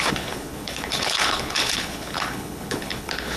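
Solid mango butter pieces being poured from a kraft paper pouch into a metal pouring pitcher: irregular clusters of small clicks and ticks as the pieces hit the pitcher, mixed with the crinkle of the paper bag.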